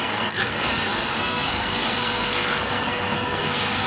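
Small bench-top hobby disc sander running with a piece of maple held against the disc, rounding it over: a steady sanding hiss over a faint motor hum, briefly louder about half a second in.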